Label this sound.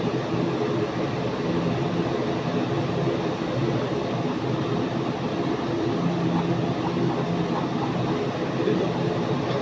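machinery hum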